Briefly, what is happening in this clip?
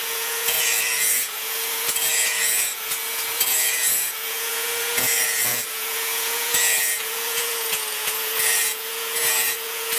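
Electric angle grinder with a sanding disc grinding a steel knife blade forged from a leaf spring, the disc scraping against the metal.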